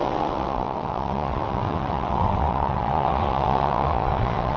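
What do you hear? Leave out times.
Highway traffic: semi-trucks passing on a multi-lane road, a continuous roar of tyres and diesel engines. It eases a little.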